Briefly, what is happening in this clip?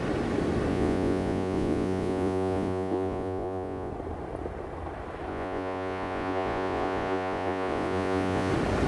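Ocean waves breaking and washing ashore in a steady rushing surf that swells and ebbs in long surges.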